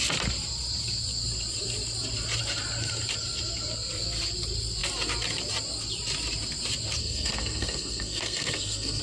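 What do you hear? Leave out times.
A steady high-pitched chorus of insects, typical of crickets, with scattered light knocks and taps at irregular intervals.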